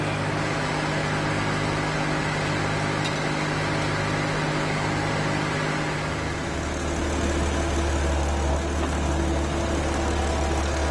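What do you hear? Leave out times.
Tractor engine running steadily at a constant speed.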